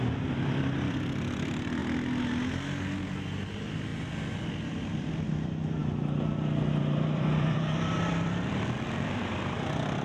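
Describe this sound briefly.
Engines of several ATVs and side-by-side UTVs driving past one after another on a dirt trail. Their engine notes overlap and drift up and down, swelling as each machine comes close.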